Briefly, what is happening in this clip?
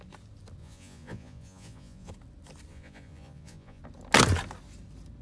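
Plastic dashboard switch panel being pried out with a pick: a few light clicks.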